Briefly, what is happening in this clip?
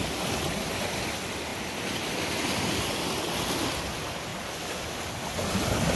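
Sea waves breaking and washing over a rocky, cobbled shore: a continuous rush of surf that rises and falls with each wave.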